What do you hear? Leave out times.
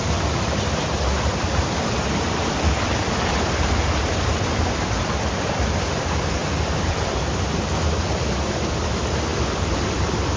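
Wind buffeting the microphone: a steady rushing hiss over a low, fluctuating rumble.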